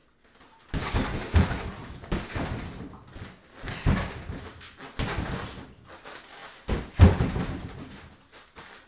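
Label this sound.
punching bag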